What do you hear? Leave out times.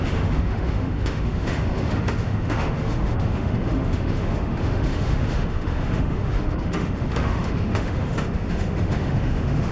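Double-stack intermodal freight train rolling past: a steady low rumble from the container-laden well cars, with the wheels clicking over rail joints throughout.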